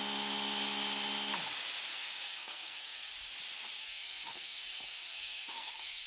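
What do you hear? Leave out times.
Pressure washer pump running with a steady multi-toned whine.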